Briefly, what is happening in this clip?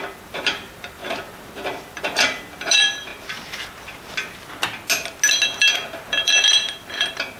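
Hand ratchet being worked in steady strokes.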